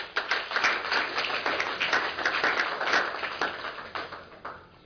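Audience applauding: dense clapping from many hands that thins out and stops about four and a half seconds in.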